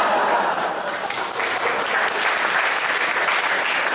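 Audience applause, dense and steady.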